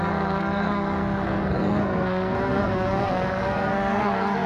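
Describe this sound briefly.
Multirotor drone's electric motors and propellers running close to the microphone, a loud steady buzz whose pitch wavers up and down as the motors speed up and slow down.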